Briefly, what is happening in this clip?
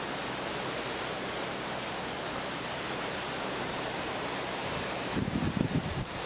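Sea surf washing steadily against the shore, with a faint low steady hum underneath.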